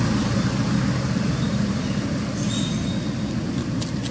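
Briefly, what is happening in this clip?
Motor vehicle passing on a nearby road.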